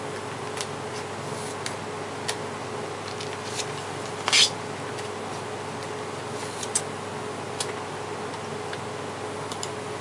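Magic: The Gathering cards being dealt one by one onto a wooden table: scattered light taps and flicks, with a louder brush of a card about four seconds in, over a faint steady hum.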